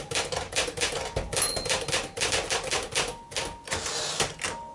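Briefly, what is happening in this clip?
A 1951 Smith-Corona Silent manual typewriter being typed on: quick runs of keystrokes broken by short pauses.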